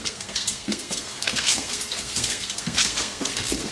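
Light, irregular clicks and scuffs on a bare wooden floor, several a second.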